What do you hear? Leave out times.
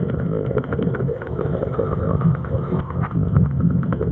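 Underwater sound heard through a camera housing: a scuba diver's regulator breathing.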